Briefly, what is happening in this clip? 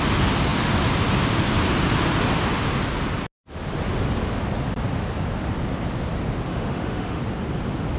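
Steady rush of a large waterfall, Linville Falls, heard close.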